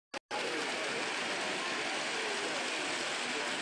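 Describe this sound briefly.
Model trains running on a layout: a steady mechanical rattle and whir of wheels and motors on track, over the general murmur of the hall.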